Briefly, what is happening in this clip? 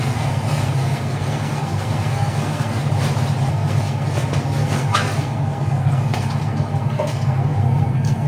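A steady low hum runs throughout, under intermittent rustling of plastic bags.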